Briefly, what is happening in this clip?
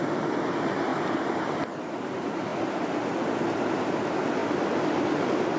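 Manual walk-behind push sweeper at work on rough concrete: its wheel-driven disc side brushes and main brush scrub the surface with a loud, steady noise.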